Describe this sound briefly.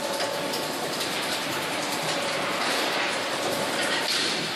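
Kardex Industriever Sys 501 paternoster storage carousel running, a steady drive and chain hum as its shelf carriers rotate past the opening.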